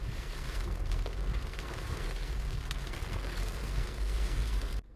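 Car cabin noise while driving in heavy rain: a loud, deep rumble of road and engine with rain drumming on the windshield and roof. It cuts off abruptly near the end.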